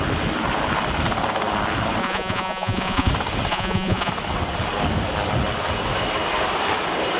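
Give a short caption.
Marine One, a Sikorsky VH-3D Sea King twin-turbine helicopter, lifting off and flying away.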